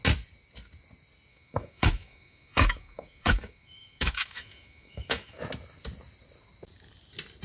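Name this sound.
wood chopping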